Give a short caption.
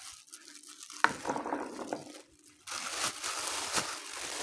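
Thin plastic bag crinkling and rustling in irregular bursts as boiled chickpeas are packed into it.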